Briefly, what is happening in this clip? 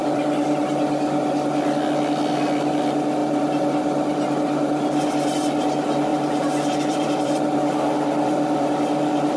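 Shoe-finishing machine's motor and abrasive sanding wheels spinning with a steady hum.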